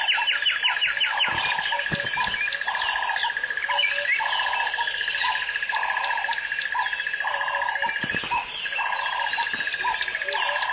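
Birdsong: a common nightingale's fast run of repeated notes that stops about one and a half seconds in, then scattered chirps. Under it runs a steady high tone and a lower call that pulses about three times every two seconds.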